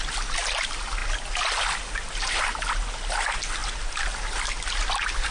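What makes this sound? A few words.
water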